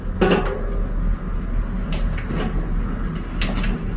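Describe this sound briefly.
Metal clicks and ratcheting from hand work on a mountain bike drivetrain during a chainring swap, with the rear derailleur clutch off.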